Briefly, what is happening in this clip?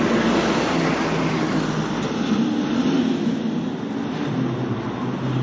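Highway traffic passing close by, trucks among it.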